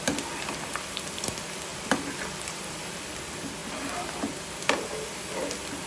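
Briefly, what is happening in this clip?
Boondi, small gram-flour batter droplets, deep-frying in oil in a pan: a steady sizzle, with irregular clicks and knocks of a slotted spoon stirring against the pan.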